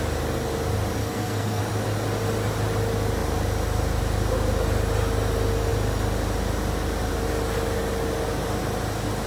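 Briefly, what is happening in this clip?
Doosan Mynx 6500 vertical machining center running, with a steady whine and a low servo hum that rises and falls as the table traverses.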